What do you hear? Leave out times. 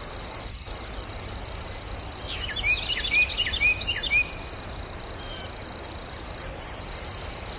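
Steady high-pitched chorus of field insects such as grasshoppers and cicadas.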